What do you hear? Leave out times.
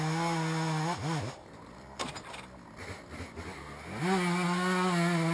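Two-stroke chainsaw cutting into a honey locust trunk, its engine note wavering under load.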